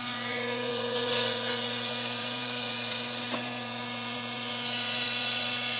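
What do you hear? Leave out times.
Electric motor of a homemade string-trimmer lawn mower running with a steady whine at full speed. Turning the speed controller's knob and pressing its stop switch do not slow it, the sign of a faulty speed regulator.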